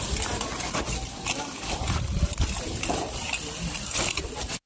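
Metal grill tongs clicking and scraping against lobster shells and the grill grate as the lobsters are moved, irregular sharp clicks over a low rumble. The sound cuts off abruptly near the end.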